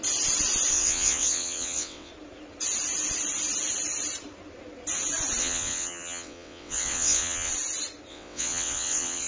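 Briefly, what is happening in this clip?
Airbrush spraying paint, a high hiss that starts and stops in repeated bursts as the trigger is pressed and released.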